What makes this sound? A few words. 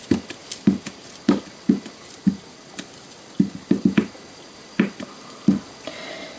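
ink pad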